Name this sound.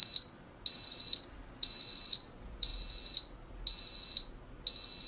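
pressure cooker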